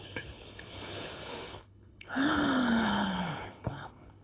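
A woman's long, breathy breath, then a voiced sigh that falls in pitch, a sigh of fullness while eating nachos.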